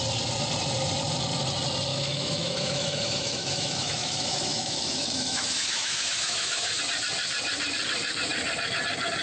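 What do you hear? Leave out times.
Steady rushing of a stall's gas burner under a steel frying pan of hot oil.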